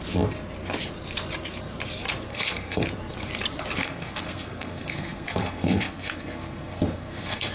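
Hands opening a trading-card pack and handling the cards: a few soft, scattered rustles and taps.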